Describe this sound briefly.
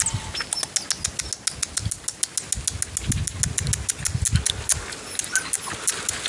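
Marmosets calling.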